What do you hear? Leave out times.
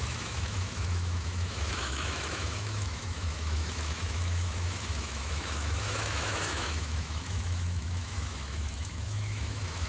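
Steady hiss of water like rain falling.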